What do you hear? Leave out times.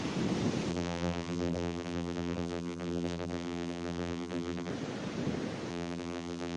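Sea surf washing onto a sandy beach, a steady rushing noise, with wind buffeting the microphone.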